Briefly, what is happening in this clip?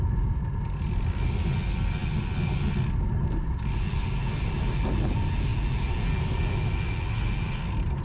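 Steady noise of a road bicycle ride: tyres rolling on the road and wind on the microphone.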